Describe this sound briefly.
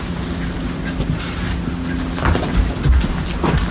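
Golden retriever moving about excitedly.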